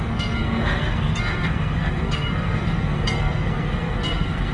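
Level-crossing warning bell of an AŽD 71 crossing striking about once a second, five ringing strokes, over a steady low rumble.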